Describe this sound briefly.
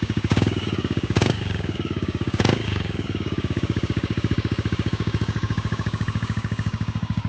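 Yamaha Aerox 155's single-cylinder four-stroke engine idling through an aftermarket Akrapovic carbon muffler with a trioval tip, a steady rapid pulsing.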